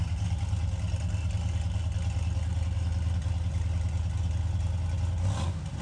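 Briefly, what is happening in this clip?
Older pickup truck's engine idling steadily with a deep, even rumble, running with nobody in the cab.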